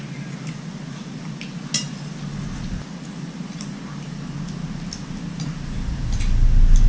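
Spoons and forks clinking and scraping on plates as people eat: scattered light clinks, one sharper clink about one and a half seconds in. A low rumble swells over the last couple of seconds.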